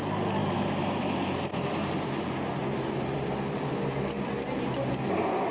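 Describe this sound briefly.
Motor vehicle engines running, their pitch drifting slowly up and down, with the sound changing abruptly a few times.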